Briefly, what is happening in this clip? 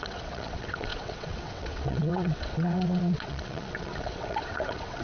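Water gurgling and sloshing, heard muffled from under the surface.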